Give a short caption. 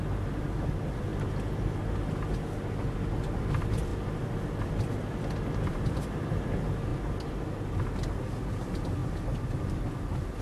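Steady engine and road noise inside a moving car's cabin, a low, even rumble.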